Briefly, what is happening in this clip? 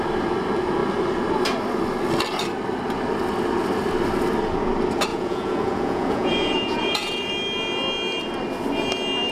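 Busy street ambience: a steady wash of traffic and street noise with a few sharp clicks.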